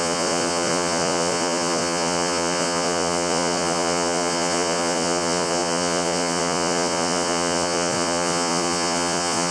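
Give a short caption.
Steady rush of stream water running over rocks, an even unbroken noise throughout.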